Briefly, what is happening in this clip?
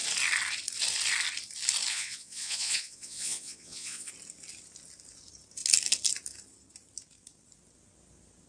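Hands rustling and crinkling through a pile of foil confetti and glitter in a soft rhythm.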